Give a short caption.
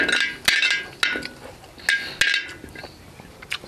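Eating utensils clinking and scraping against a metal bowl: many sharp clicks with short ringing, in irregular clusters.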